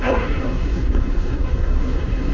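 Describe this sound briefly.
Steady low rumble of a subway train.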